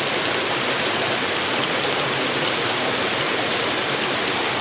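Shallow rocky stream flowing steadily over and between stones, an even rushing of water.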